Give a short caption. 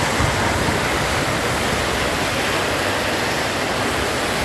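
Wind rushing over the microphone as a steady noise.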